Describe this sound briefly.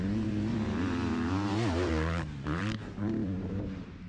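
Dirt bike engine racing at full throttle, its pitch rising and falling again and again as it revs up, shifts and backs off through the turns.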